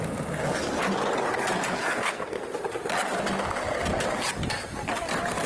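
Skateboard wheels rolling on concrete, with repeated clacks and scrapes of the board on coping and ledges.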